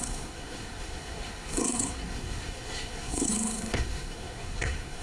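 Tortoiseshell cat purring softly, the purr swelling and fading with each breath, about one breath every two seconds. Two sharp clicks come about three and a half and four and a half seconds in.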